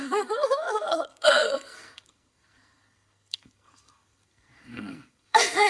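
Wordless, high-pitched vocal outbursts from a person reacting to the burn of very spicy noodles, in two bouts of a second or two each: one at the start and one near the end, with a pause between.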